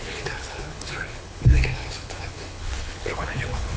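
Hushed, whispered talk picked up by a table microphone, with one sharp low thump about one and a half seconds in.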